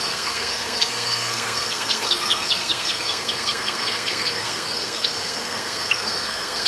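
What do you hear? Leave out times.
Pencil scratching on paper in short quick strokes, coming in bursts. Behind it runs a steady high, evenly pulsing trill like a cricket's.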